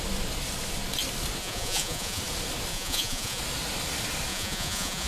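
Thunderstorm noise at night: a steady low rumble with hiss over it, and three sharp taps about one, two and three seconds in.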